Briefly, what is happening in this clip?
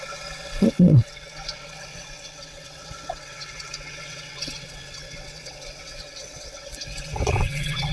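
Underwater sound picked up by a speargun-mounted camera in its housing.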